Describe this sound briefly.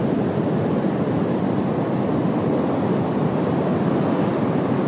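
Ocean surf rushing steadily, mixed with wind.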